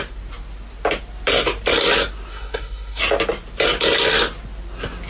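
A stainless steel bowl scraping and knocking on a wooden floor as a cat paws at it, in about seven short, uneven bursts.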